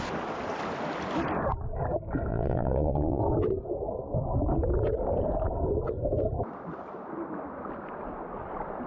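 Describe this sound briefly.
Shallow, clear river rushing over stones.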